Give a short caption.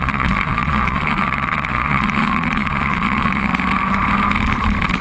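Racing kart engine heard from on board, running hard for the whole lap section, its note dropping and rising several times as the kart brakes into corners and accelerates out of them.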